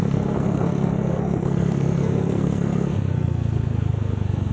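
Honda Vario scooter's single-cylinder engine running through a cheap aftermarket RCB exhaust while riding, a steady low drone. Its note drops about three seconds in as the rider slows from about 30 km/h.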